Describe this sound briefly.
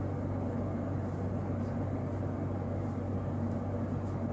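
Steady low hum with a hiss of room background noise.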